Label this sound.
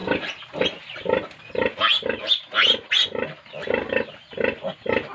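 pig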